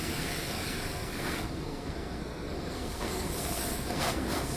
Sound effects > Vehicles
A binaural recording of a car wash. Recorded with the sound professionals miniature binaural microphones and Zoom H2E
3d, binaural, car, carwash